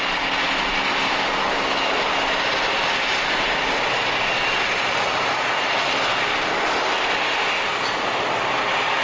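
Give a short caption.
Krone BigX 650 self-propelled forage harvester running steadily while chopping standing maize.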